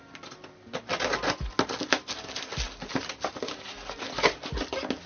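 Scissors cutting through a cardboard box, then the cardboard flaps and paper packaging being pulled open. From about a second in there is a dense run of sharp crackling, crinkling and scraping strokes.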